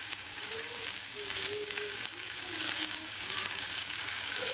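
Chopped red onion and coriander seeds frying in oil in a saucepan: a steady, crackling sizzle.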